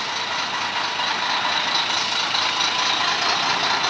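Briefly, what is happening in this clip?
Heavy truck's diesel engine idling steadily.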